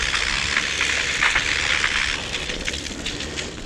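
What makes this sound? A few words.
bicycle tyres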